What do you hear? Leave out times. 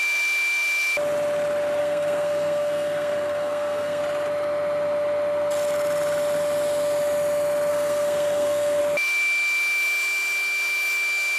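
Vacuum cleaner drawing dust from a drill-press drum sander's dust box, running with a steady high whine.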